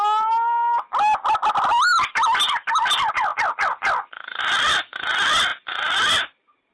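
Green pigeon (punai) call played as a bird-hunting lure: one long rising whistled note, then a quick run of short wavering notes, ending in three harsh, rasping notes.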